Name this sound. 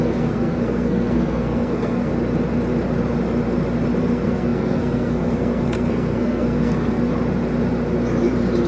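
machine hum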